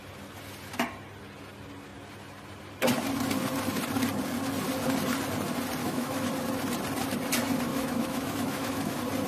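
A single click, then a commercial planetary mixer with a wire whisk starts up about two and a half seconds in and runs steadily, its motor and gearing giving a constant hum.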